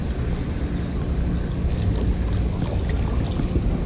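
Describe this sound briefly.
Steady low rumble of wind buffeting the microphone and water moving around a small boat.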